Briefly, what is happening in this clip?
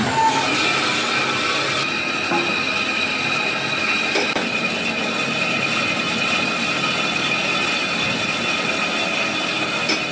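A few sharp knocks as wooden tree-stump slabs are handled on a workbench.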